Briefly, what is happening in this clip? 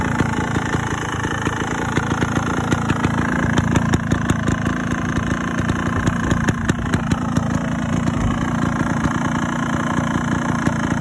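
Scorpa SY250's Yamaha TYZ 250cc two-stroke single-cylinder engine running at idle.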